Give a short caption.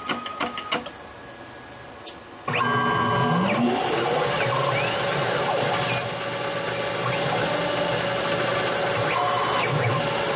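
Small CNC lathe at work.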